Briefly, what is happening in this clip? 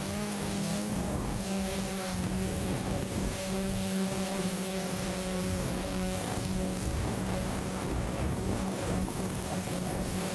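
Multirotor drone hovering.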